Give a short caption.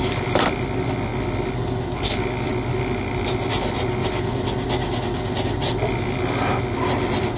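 Light sanding of a small plastic model aircraft wheel with a hand sanding stick.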